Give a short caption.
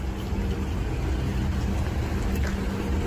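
Street traffic with a vehicle engine running steadily, a low rumble with an even hum under it.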